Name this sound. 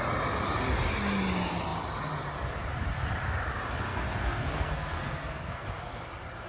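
car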